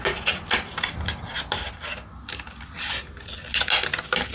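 Scissors snipping through thin painted card in a run of short cuts, several a second, with a pause around the middle and the loudest snips near the end.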